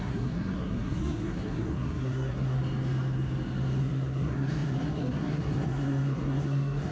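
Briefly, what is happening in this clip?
Vintage IRT Lo-V subway cars running through the station without stopping: a loud steady rumble of wheels on rail.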